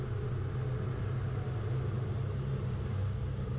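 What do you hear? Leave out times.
BMW 325 E36 race car's straight-six engine heard from inside the cabin, running hard at speed on track as a steady, loud low drone mixed with road noise.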